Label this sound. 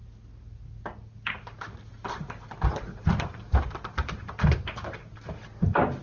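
snooker play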